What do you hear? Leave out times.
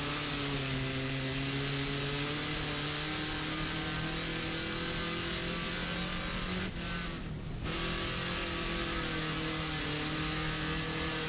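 Dirt-track stock car's engine at race speed, heard from inside the car.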